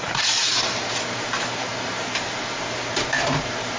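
A cordless drill/driver runs in a short burst about half a second in, backing a screw out of the wall. A few sharp clicks and knocks follow near the end as the small relay unit is handled and comes free. A low steady hum runs underneath.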